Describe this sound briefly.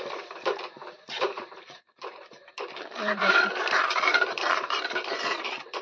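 A metal spoon scrapes and clinks against an aluminium pan as a thick onion-tomato masala gravy is stirred.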